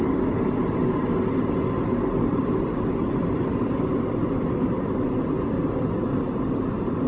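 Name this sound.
freight train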